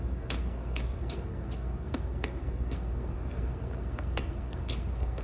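A dozen or more light, sharp clicks at an uneven pace, starting just under half a second in, over a low steady hum.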